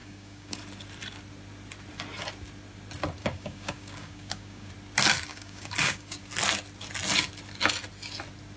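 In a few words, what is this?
knife on toast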